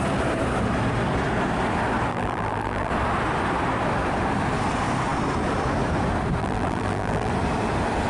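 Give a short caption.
Street traffic noise from passing road vehicles.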